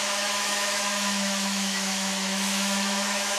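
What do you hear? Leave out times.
Steady hum of a running machine: a constant low drone over an even hiss.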